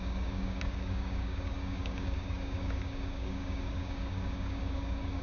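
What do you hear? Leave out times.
Car engine running at moderate, slowly changing revs, heard from a camera mounted low on the outside of the moving car, with heavy wind buffeting on the microphone.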